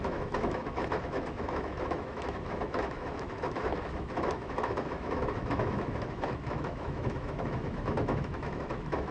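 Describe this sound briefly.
Medium rain falling on a metal window sill, heard from inside the room: a steady hiss full of separate drop taps on the metal.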